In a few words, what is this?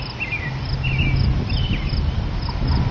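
insect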